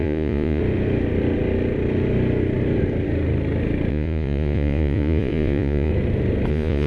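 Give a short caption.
2019 Yamaha Grizzly 700 ATV's single-cylinder four-stroke engine running steadily while riding a woods trail.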